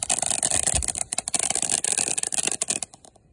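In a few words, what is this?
firework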